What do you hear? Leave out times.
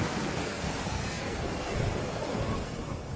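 Small sea waves breaking and washing through shallow water.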